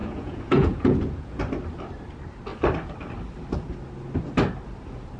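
Several irregular knocks and clunks of household handling, about seven over several seconds, the loudest about half a second in.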